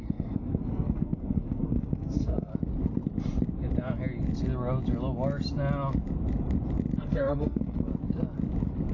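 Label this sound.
pickup truck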